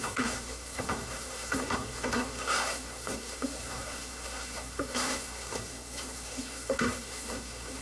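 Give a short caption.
Wooden spatula stirring and scraping chopped onion and flour through butter in a nonstick frying pan, with sizzling under it: the flour being cooked on low heat for a roux. Irregular scrapes and taps against the pan.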